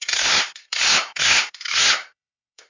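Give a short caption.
Small metal magnetic balls clicking and snapping together as they are handled and pressed into place.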